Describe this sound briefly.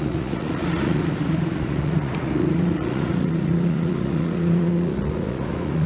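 Twin turboprop engines and propellers of a CASA C-212 Aviocar military transport droning as it rolls along the runway after landing. The drone is low and wavering.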